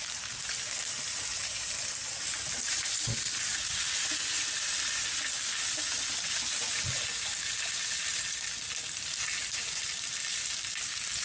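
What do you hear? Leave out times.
Ears of corn on the cob frying on a stovetop griddle: a steady sizzle, with a few knocks of a utensil against the corn or pan.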